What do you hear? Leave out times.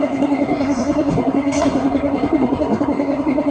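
A small engine idling steadily close by.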